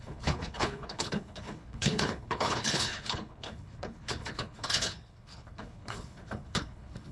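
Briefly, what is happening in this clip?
Hands working on a vehicle with tools: scattered clicks and knocks.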